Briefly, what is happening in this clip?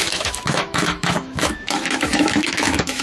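Thin plastic packaging crinkling and crackling in quick, irregular clicks as a red plastic sleeve is slid off a clear plastic doll bottle and pulled away from the doll.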